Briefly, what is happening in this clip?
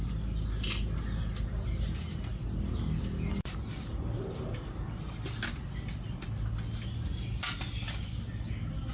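Outdoor ambience with a steady low rumble, over which an insect chirrs on one unbroken high note.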